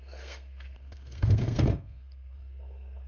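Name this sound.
fridge drawer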